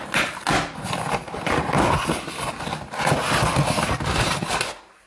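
Packing tape ripped off a cardboard box and the cardboard flaps pulled open: a run of short scratchy tearing and rustling noises that stops suddenly about four and a half seconds in.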